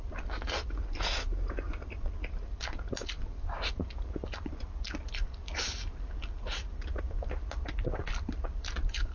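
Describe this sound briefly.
Close-up mouth sounds of a person eating soft cream-frosted cake from a spoon: irregular chewing and short wet clicks from the mouth, over a steady low hum.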